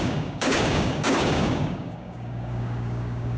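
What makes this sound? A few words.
rifle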